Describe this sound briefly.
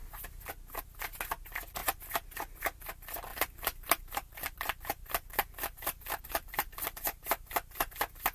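Tarot cards shuffled by hand.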